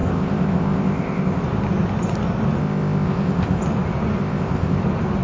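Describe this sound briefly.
Steady low outdoor rumble, with a few faint light ticks scattered through it.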